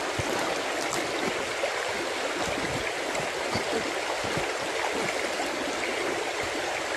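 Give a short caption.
Shallow rocky creek burbling over stones, a steady rush of water.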